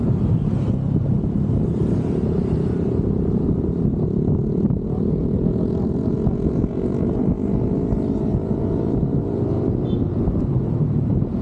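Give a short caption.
Motorcycle engine running at road speed, with a steady rush of wind and road noise.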